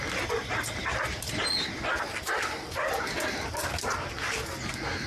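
A Rottweiler and a puppy play-wrestling, with short dog vocalisations (growls and yips) in irregular bursts, mixed with sharp ticks and scuffs from their scrabbling.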